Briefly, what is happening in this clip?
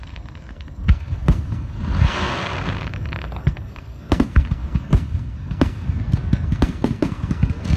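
Fireworks display: a hissing spell, several separate sharp bangs.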